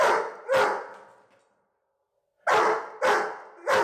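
A dog barking on command to count out the number ten: two barks, a pause of nearly two seconds, then a run of three evenly spaced barks a little over half a second apart.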